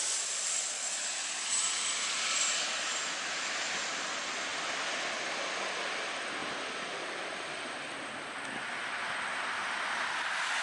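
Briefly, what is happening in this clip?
Lockheed Martin C-130J Hercules with four turboprop engines and six-bladed propellers on a low landing approach.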